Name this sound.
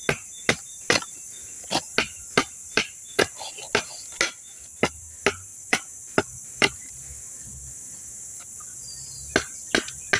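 machete chopping wood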